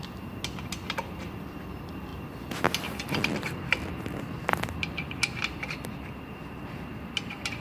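Short steel sleeves clinking together in a gloved hand and being set into holes in a Thermo King engine block's deck: scattered light metallic clicks, busiest in the middle, over a steady low hum.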